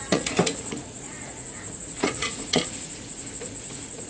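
About four sharp metallic clicks and taps as a screwdriver and a soldering iron knock against a car alternator's stator and rectifier: two close together near the start, two more a little after two seconds in.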